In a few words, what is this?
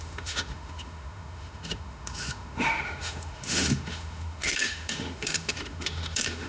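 wrench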